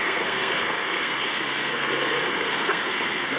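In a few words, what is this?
pouring water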